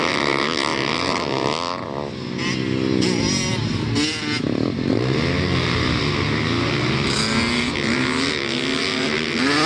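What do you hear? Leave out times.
Pit bikes racing on a dirt track, their small single-cylinder engines revving up and falling off again and again through gear changes and corners as they pass.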